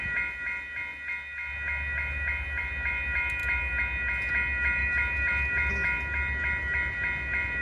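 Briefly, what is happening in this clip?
Railway level-crossing warning bell ringing steadily with rapid, even strokes as the crossing signals flash and the gates come down.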